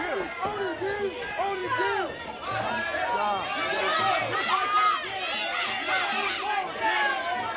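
Fight crowd shouting and yelling, many voices overlapping with no single voice standing out.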